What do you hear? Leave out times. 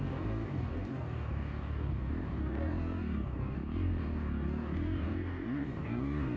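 Kawasaki dirt bike engine running hard and revving up and down continuously as it is ridden along a trail.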